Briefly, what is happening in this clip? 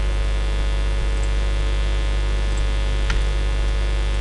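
Steady electrical mains hum in the recording.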